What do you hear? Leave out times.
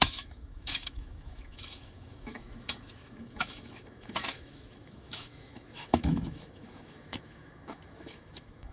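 Irregular knocks and clinks, a dozen or so spread unevenly through.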